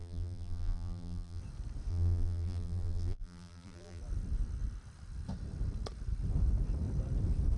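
Low, gusty wind rumble on the microphone. It cuts out abruptly for an instant about three and a half seconds in, and a single sharp knock comes about two and a half seconds later.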